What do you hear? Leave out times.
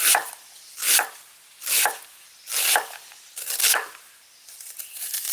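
Kitchen knife cutting through a yellow onion and striking a wooden chopping board.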